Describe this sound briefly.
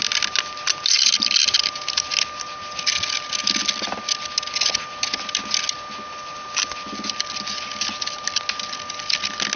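Hands working small parts, tubing and wiring into a model jet's fuselage while a fuel tank is fitted: scattered rustling, tapping and clicking, with a faint steady hum underneath.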